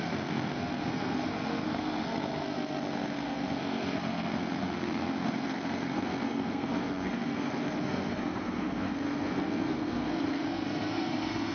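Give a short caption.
Several quarter midget race cars' small single-cylinder engines buzzing together in a continuous drone. Their pitch rises and falls as the cars lap the oval.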